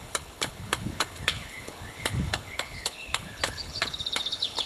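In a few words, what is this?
knife batoning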